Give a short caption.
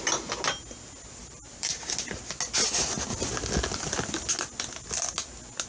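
Scattered light clicks and taps with a faint rustle: hands picking up and handling a hard plastic graded-item holder.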